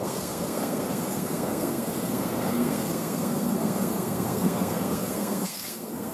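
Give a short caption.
Freight train of sliding-wall box wagons and steel-coil flat wagons rolling past close by: a loud, steady rumble of wheels on the rails.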